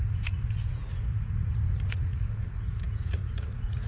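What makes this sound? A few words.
clamp meter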